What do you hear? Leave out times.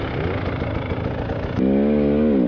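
KTM 300 EXC two-stroke enduro motorcycle engine revving up and down again and again under blips of throttle while climbing and descending rough dirt.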